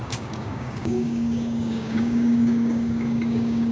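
Freightliner McNeilus recycling truck running down the street, its steady hum coming in about a second in and holding, over a low rumble.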